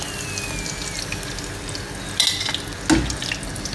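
Breaded chicken nuggets sizzling as they deep-fry in hot oil in a frying pan, with two sharp clinks of metal tongs a little past halfway.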